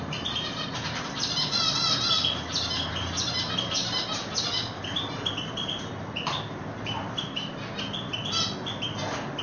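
Male Eurasian siskin singing: a twittering run of quick, high notes, with a fast warbled trill about one and a half seconds in.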